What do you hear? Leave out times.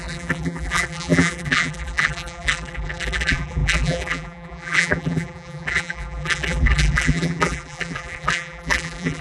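A large American Bully dog pushing and pawing a ball across dry grass and dirt. The ball rolls and the paws scrape, giving irregular scuffs, crunches and knocks.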